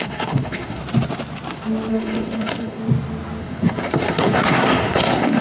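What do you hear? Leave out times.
A fingertip scratching and rustling a plastic tarp.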